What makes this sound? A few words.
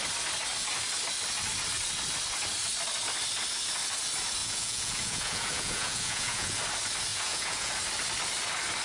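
steam engine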